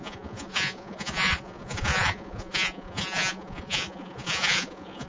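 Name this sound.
trowel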